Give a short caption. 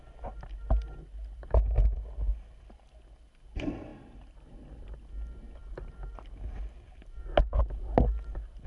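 Underwater noise heard through a GoPro's waterproof housing: a muffled low rumble of moving water with scattered knocks and clicks.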